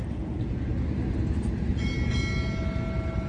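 A low steady rumble, with a clear ringing tone like a bell coming in about halfway through and holding for about two seconds.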